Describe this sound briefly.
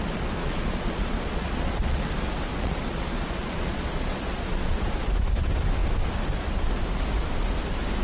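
Steady chorus of crickets and other insects trilling in the fields, a fast, even, high-pitched pulsing that never stops.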